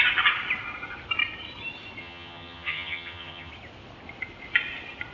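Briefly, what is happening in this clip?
Eurasian capercaillie calling on the lek during a face-off between males.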